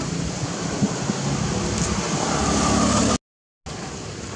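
Steady rumble of a motor vehicle running nearby, building in loudness, cut by a short total dropout of the sound about three seconds in.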